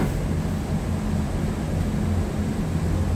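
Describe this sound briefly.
Iguazu Falls: the steady, deep rumbling rush of water pouring over many cascades and through the rapids below.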